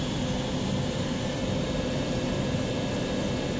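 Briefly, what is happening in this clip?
Inline PCB cleaning machine running: a steady loud hum and hiss with a few constant tones.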